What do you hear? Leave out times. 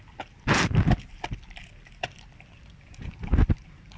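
Rottweiler chewing a raw lamb's head.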